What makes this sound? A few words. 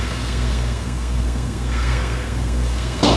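level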